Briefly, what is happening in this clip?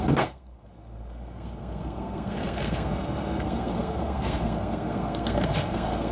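Cardboard guitar packaging being handled and opened.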